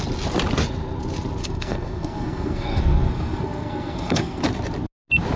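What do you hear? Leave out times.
A boat's outboard motor running steadily, with several sharp knocks and clatters as the catch and landing net are handled in the boat.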